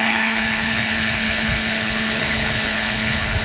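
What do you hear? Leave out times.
Traxxas TRX 3.3 two-stroke nitro engine running at a high, steady pitch.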